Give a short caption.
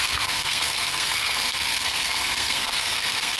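Pork ribs and pork neck searing in oil on a hot flat griddle plate, sizzling steadily.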